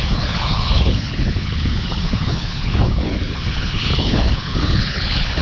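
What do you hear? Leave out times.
Sikorsky S-61 helicopter's twin turboshaft engines running during shutdown after a test flight: a steady, distant turbine roar with a thin high whine and an uneven low rumble.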